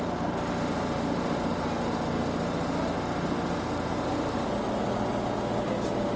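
Diesel engine of the Kiha 1 light-railway railcar, running steadily as heard inside its cab. Its low hum changes note about two-thirds of the way through.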